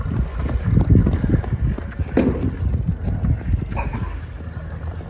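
Running footsteps of a child on a concrete sidewalk, irregular low thuds over a low rumble, with a single sharp knock about two and a half seconds in.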